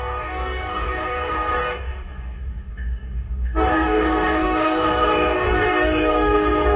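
Norfolk Southern diesel locomotive's multi-tone air horn blowing. A long blast breaks off about two seconds in, and a louder blast starts just under two seconds later and is held as the lead locomotive arrives, with a low rumble underneath.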